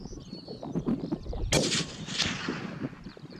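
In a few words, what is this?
rifle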